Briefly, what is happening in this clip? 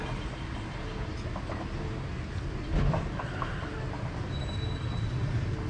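Transmission clutch drum and metal spacers being handled and set on a hydraulic shop press.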